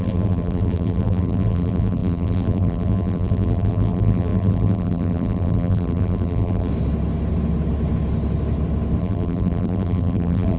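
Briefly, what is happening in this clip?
Caterpillar C13 ACERT diesel engine of a NABI 40-SFW transit bus, heard from the rear seats close to the engine.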